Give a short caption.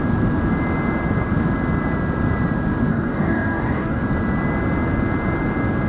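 Bixler foam RC plane's brushless electric motor and pusher propeller running steadily, heard through the onboard camera: a high whine that wavers slightly in pitch over a constant rush of wind.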